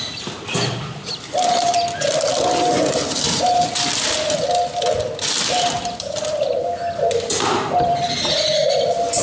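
Cage birds calling: sharp chirps and bursts of flutter every second or two, over a lower two-note call (a held higher note dropping to a lower one) that repeats about once a second.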